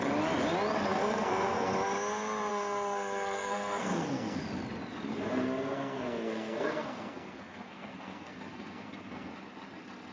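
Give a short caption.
Kawasaki Ninja H2 and turbocharged Suzuki Hayabusa sportbike engines at full throttle in a drag race, the pitch climbing through each gear and dropping at every upshift.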